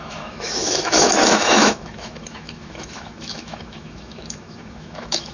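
A mouthful of glass noodles from braised chicken slurped in, one loud hissing slurp that swells over about a second, then quiet chewing with a few soft clicks and a sharper one near the end.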